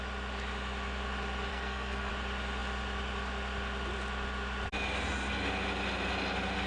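Vehicle engine idling steadily: an even, unchanging low hum. It breaks off for an instant just over four and a half seconds in and then runs on slightly louder.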